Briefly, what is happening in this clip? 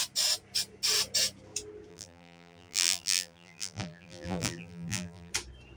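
Aerosol spray paint can.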